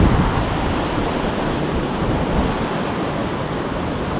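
Steady rushing of water spilling over a low dam's spillway, an even roar with no distinct events.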